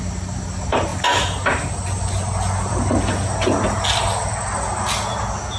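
Steady low hum with a faint high whine underneath, broken by a handful of short knocks and clicks about a half to three and a half seconds in, the sharpest about a second in.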